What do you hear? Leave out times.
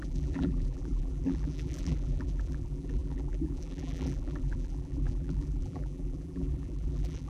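Steady low rumble with a constant low hum from a fishing kayak on the water while a fish is reeled in on a rod and conventional reel.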